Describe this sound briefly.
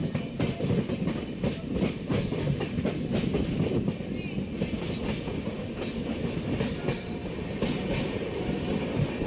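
Passenger train running at speed, heard from an open coach door: wheel-on-rail noise with frequent clicks and clatter, under a rush of wind.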